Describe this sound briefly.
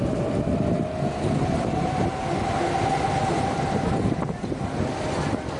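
A large vehicle pulling away amid street traffic noise.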